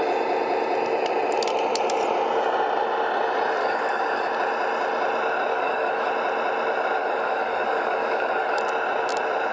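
Tamiya Scania R620 radio-controlled truck running, a steady mechanical noise with a few sharp clicks about one and a half seconds in and again near the end.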